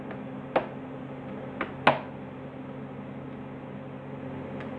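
Metal horizontal toggle clamps being snapped shut by hand, giving three sharp clicks: one under a second in, then two close together about two seconds in. A steady low hum runs underneath.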